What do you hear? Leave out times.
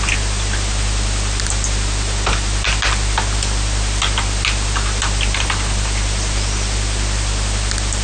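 Computer keyboard being typed on in short, irregular runs of keystrokes with pauses between them.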